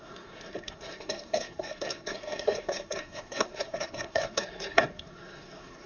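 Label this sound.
metal parts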